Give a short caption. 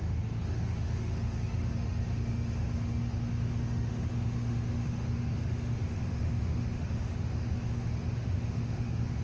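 Road vehicle driving at speed, heard from inside the cabin: steady engine drone and tyre-on-road rumble.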